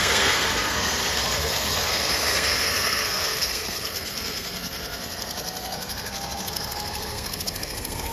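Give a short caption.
Leonardo AW109SP helicopter running on the ground with its main rotor turning: a loud, steady turbine hiss and rush from its twin turboshaft engines.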